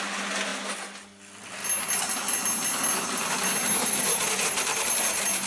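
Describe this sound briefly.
Prewar Lionel O gauge tinplate train running on three-rail track. Its motor and wheels make a steady mechanical clatter over a constant low hum.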